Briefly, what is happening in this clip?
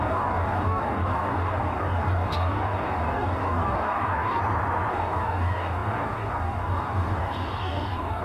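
Double-stack container freight cars rolling past at a distance: a steady rumble of steel wheels on rail that slowly fades as the tail of the train goes by.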